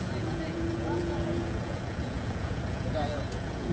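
Outdoor street sound: several people talking in the background over a low vehicle rumble, with a steady hum for about the first two seconds.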